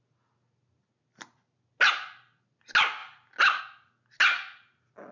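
Yorkshire terrier puppy barking: a faint first yap about one and a half seconds in, then four sharp barks, each under a second apart, and a quieter, lower sound near the end.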